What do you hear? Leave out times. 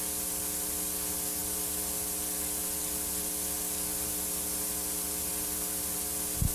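Blank videotape playback noise: a steady electrical hum under a hiss.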